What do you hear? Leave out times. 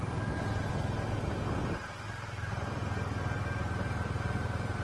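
Gator utility vehicle's engine running steadily with a low drone while driving along.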